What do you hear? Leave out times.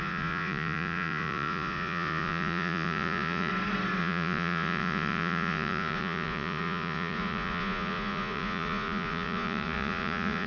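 Snowmobile engine running steadily at trail cruising speed, heard from on the sled.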